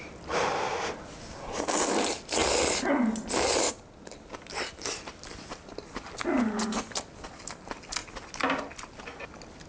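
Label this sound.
slurping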